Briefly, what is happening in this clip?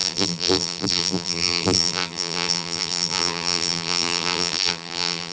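Rottweilers panting hard while playing with a cat wand toy.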